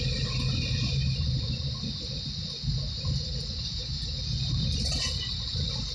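Steady road and engine noise of a moving car heard from inside the cabin: a low rumble under a hiss of tyres on the road. A brief sharper noise cuts across it about five seconds in.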